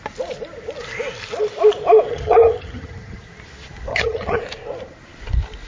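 Dogs barking: a quick run of barks that grows loudest about two and a half seconds in, then a shorter run about four seconds in.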